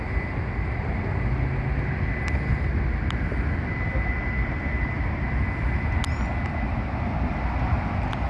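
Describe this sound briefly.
Steady low outdoor rumble.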